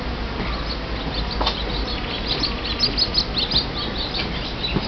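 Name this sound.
birds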